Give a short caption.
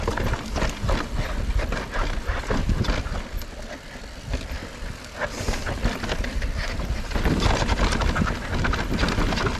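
Mountain bike ridden over a dirt trail: wind buffeting the camera microphone, tyres rolling on loose dirt, and frequent clicks and rattles from the bike over bumps.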